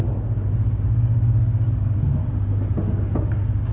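Steady low hum of the room and the sound system relaying the trial, heard in a pause between spoken passages, with a couple of faint clicks about three seconds in.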